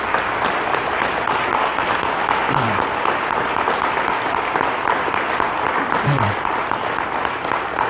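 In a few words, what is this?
applause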